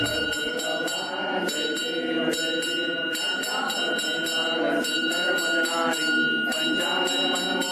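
Temple bells rung rapidly in quick repeated strokes through an aarti, with a steady high ringing tone beneath and a crowd of voices singing together.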